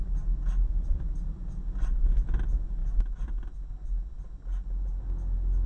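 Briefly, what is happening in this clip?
Low rumble of a car driving, heard from inside the cabin, with frequent irregular light clicks and knocks over it.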